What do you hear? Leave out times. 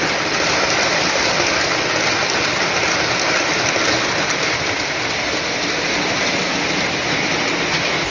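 Lionel O-gauge model trains running on three-rail track: a steady rolling rumble and hiss of wheels on steel rails.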